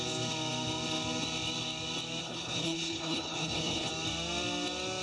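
Two-stroke chainsaw running steadily at high revs, its pitch drifting slightly down and back up.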